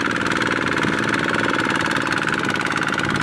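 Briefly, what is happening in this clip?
Single-cylinder diesel engine of a two-wheel walking tractor running steadily under load as it pulls a loaded trailer through a muddy paddy.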